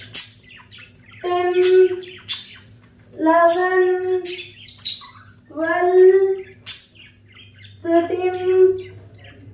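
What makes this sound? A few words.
woman's voice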